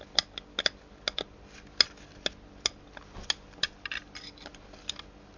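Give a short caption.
Irregular sharp metallic clicks and scrapes of a steel tool working a waved snap ring out of the groove in a Ford AOD transmission's reverse clutch drum, steel on steel.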